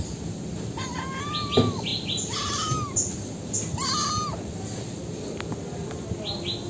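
Kitten meowing three times, each a short mew that rises and falls in pitch, with birds giving brief high chirps in the background.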